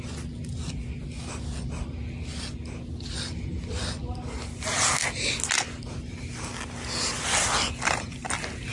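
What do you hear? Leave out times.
Grooming comb raking through a dog's thick double coat in quick repeated strokes, a soft rasp on each pass.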